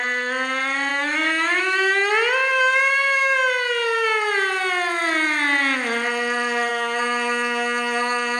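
Lips buzzing into a brass mouthpiece alone in a mouthpiece siren exercise. It holds a low note, glides smoothly up a little over an octave and back down, then holds the low note again.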